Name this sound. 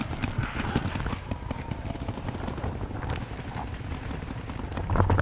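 footsteps in grass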